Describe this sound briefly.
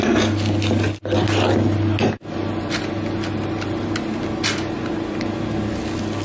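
Batter being mixed in a stainless steel bowl.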